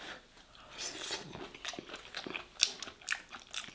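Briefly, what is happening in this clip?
A man biting into and chewing an air-fried Iraqi stuffed pepper close to the microphone: irregular crunches and wet mouth clicks.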